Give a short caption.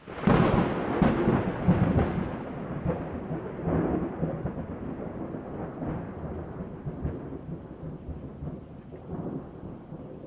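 A thunderclap during a rainstorm.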